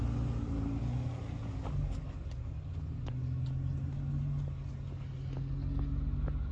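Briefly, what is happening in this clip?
Modified Jeep's engine running at low revs while crawling a trail obstacle, its pitch rising and falling a little. A few faint clicks sound over it.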